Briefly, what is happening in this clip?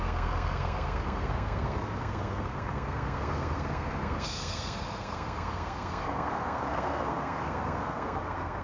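Highway traffic passing close by: steady tyre and engine noise from cars and heavy trucks.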